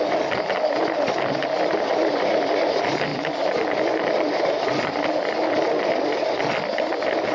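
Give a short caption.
Plarail battery-powered toy train running on plastic track: its small motor and gears whir steadily while the wheels rattle and click over the rail joints.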